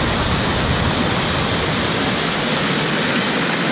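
Steady rushing noise with no distinct events, strongest in the upper range, over a low rumble that dies away near the end.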